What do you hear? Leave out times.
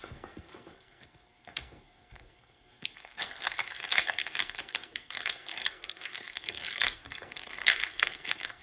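Foil trading-card pack being torn open and its wrapper crinkled by hand.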